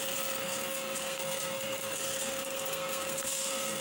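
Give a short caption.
Stick (SMAW) welding arc on stainless steel, crackling and hissing steadily while a vertical-uphill cover pass is run.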